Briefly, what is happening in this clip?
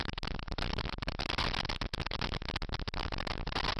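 Wind rush and buffeting over the microphone of a camera on a motorcycle ridden at speed: a loud, steady rush with constant crackling buffets.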